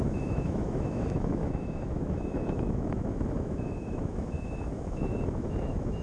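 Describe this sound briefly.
Wind rushing over the microphone of a tandem paraglider in flight, swelling and easing, with a paragliding variometer's rapid high beeps sounding on and off; the beeping signals that the glider is climbing.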